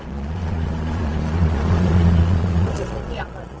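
Fishing boat's engine running under way, a steady low drone with rushing water and wind noise over it; the drone drops away about three seconds in.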